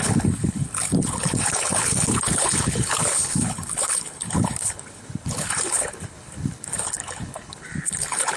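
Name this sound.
water lapping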